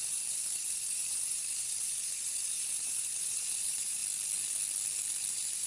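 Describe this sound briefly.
Multi-gap spark gap fed by a 230 V / 9 kV, 50 mA neon sign transformer, firing continuously with a steady, dense crackling buzz over a low mains hum. A 2 nF Leyden jar wired in parallel makes each discharge stronger.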